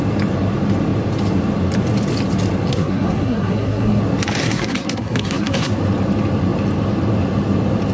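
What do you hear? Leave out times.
Steady hum of a parked vehicle's running engine and air-conditioning fan inside the cab, with a person eating a burrito over it. Brief crinkling rustles come a few times.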